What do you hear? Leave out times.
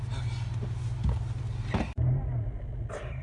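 A 1992 Toyota 4Runner's engine droning steadily inside the cabin on a rough trail, with a few sharp knocks from the bumpy ride.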